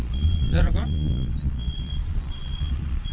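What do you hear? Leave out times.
Motorcycle riding through traffic.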